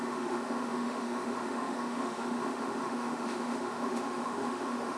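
Steady machine hum of even pitch, with a couple of faint light clicks of metal parts being handled about three and a half seconds in.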